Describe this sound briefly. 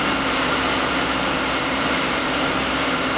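Steady hum and fan noise from the powered-up CNC router and its controller cabinet, an even machine drone with a couple of steady tones running through it.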